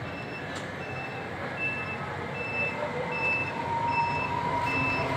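A vehicle's reversing alarm giving short, high, evenly spaced beeps, about one and a half a second, over a steady background of traffic and crowd noise.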